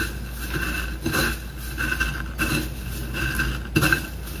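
Hands rolling and pressing a coxinha in dry breading: a series of soft, irregular rustles and pats of crumbs.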